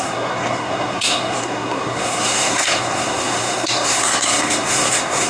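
Takeout food packaging being handled: a few sharp crackles and clicks, then a stretch of denser rustling about two-thirds of the way through, over a low steady room hum.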